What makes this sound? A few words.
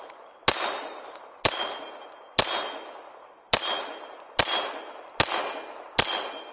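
pistol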